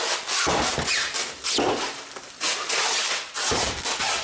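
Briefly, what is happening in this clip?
Handheld roll of plastic stretch wrap being unwound and pulled around a bubble-wrapped bundle, the film crackling and rubbing over the bubble wrap in a run of uneven strokes.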